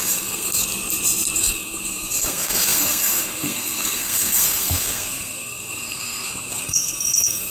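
A cat digging and pawing into packed snow, a run of irregular short crunches and scrapes.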